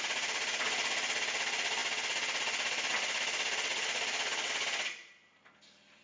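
Big workshop hydraulic press running, its pump making a fast, even rattle as the ram comes down to push an old bush out of a car's bottom suspension arm. The rattle cuts off about five seconds in, leaving near silence.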